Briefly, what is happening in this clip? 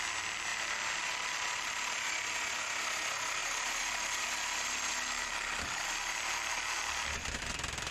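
Reciprocating saw (Sawzall) cutting scrap metal.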